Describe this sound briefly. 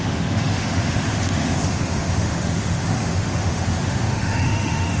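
A vehicle engine running steadily at idle, a continuous low rumble.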